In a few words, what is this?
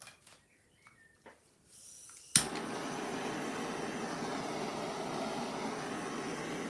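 air blower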